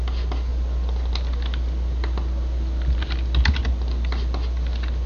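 Scattered clicks and taps of a computer keyboard and mouse, busier about three to four seconds in, over a steady low hum.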